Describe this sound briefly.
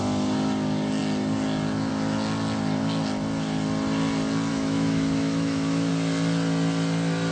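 Pro stock pulling pickup's engine at full throttle under the load of a weight-transfer sled.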